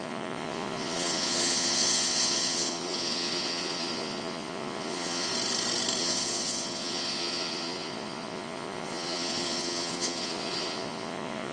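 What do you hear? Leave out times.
Wood lathe running with a steady motor hum while a scraper cuts into the spinning rectangular bowl blank in several harsh scraping passes.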